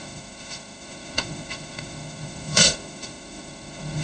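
A few sharp clicks and light taps of small metal tools working on an LED board with a soldering iron, one click much louder than the rest about three seconds in, over a faint steady hum.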